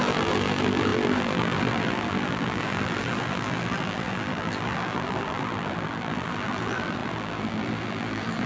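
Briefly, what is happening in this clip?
Road traffic.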